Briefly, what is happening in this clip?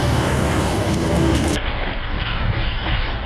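Threshing machine running loud and steady, its beater drum spinning as mustard is threshed.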